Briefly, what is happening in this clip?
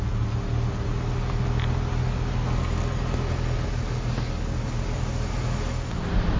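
Toyota Tundra pickup driving slowly on a dirt trail.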